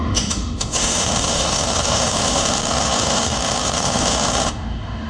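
MIG welder laying a tack weld: a couple of brief arc strikes just under half a second in, then a steady arc noise for about four seconds that cuts off suddenly.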